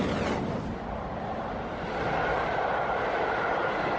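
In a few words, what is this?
steam locomotive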